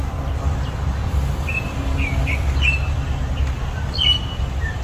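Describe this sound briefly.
Birds chirping in short, high notes that come in three spells with pauses between, over a steady low rumble.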